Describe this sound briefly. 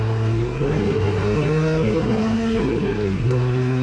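Turbocharged 1991 Acura NSX race car's engine running hard from inside the cabin.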